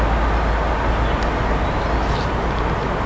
馬山三角堡, Jinsha Township - wind and the tree
Birds singing, wind and the tree
Zoom H2n MS +XY